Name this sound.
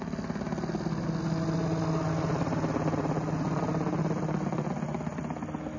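helicopter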